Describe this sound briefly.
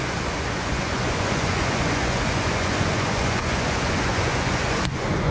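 Steady rush of fast-flowing water in a valley stream.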